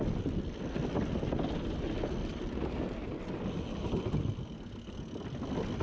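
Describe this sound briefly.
Mountain bike riding down a dirt trail: a steady noise of tyres and frame.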